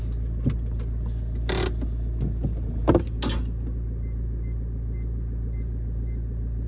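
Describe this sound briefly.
Steady low rumble heard from inside the cab of a Ford Transit Connect van.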